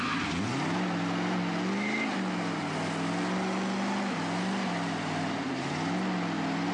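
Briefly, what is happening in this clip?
Hot rod roadster engine idling steadily.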